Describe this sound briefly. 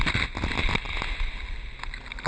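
Water rushing and spraying against a towed inflatable tube as it skims across a lake, with wind on the microphone.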